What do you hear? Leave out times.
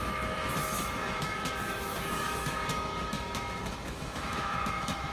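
Passenger train cars rolling past, the wheels clicking over rail joints.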